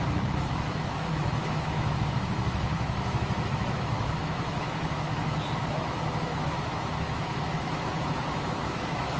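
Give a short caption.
Steady low rumbling background noise, like a running motor.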